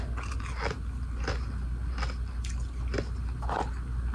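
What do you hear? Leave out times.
Close-miked biting and chewing of powdery and nugget ice: a dense, irregular run of crisp crunches.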